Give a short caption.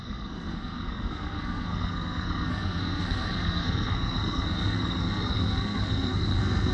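Norfolk Southern coal train running along curved track: a steady low rumble of locomotive and rolling wheels.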